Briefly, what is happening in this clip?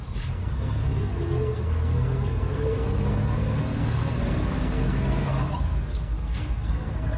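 The original 305 V6 of a 1962 GMC panel truck running under way, heard from inside the cab.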